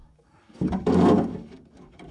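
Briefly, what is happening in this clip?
Clear plastic RC truck body shell being handled and flexed.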